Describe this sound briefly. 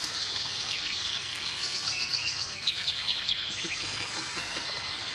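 Several songbirds singing and chirping, with rapid trills and short calls overlapping over a faint steady background hiss.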